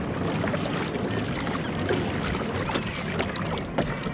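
Ocean water sloshing and lapping against a plastic fishing kayak's hull, with scattered small clicks and knocks.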